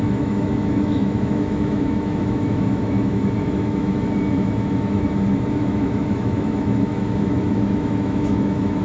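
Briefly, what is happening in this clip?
Haas VF-0E CNC vertical machining centre running: a steady hum of motors and fans with several fixed tones.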